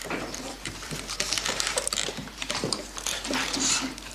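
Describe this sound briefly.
Several children whittling and scraping wood and branches with carving knives: a busy, irregular run of scrapes and small clicks.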